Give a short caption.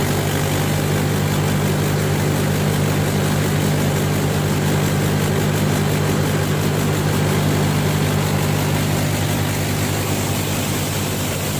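Mahindra 475 DI tractor's four-cylinder diesel engine running steadily under load as it drives a thresher, over the thresher's constant rushing and whirring.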